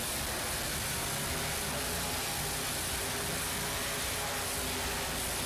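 Monster truck Higher Education's engine running, a loud steady drone with no sharp revs or impacts.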